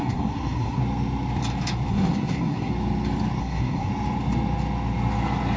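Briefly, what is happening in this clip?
Hitachi Zaxis 110 excavator running under load, driving a hydraulic mulcher head that grinds chipped oil palm trunk debris into the ground. A steady machine drone with several sharp knocks of debris striking now and then.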